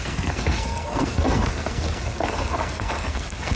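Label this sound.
bike tyres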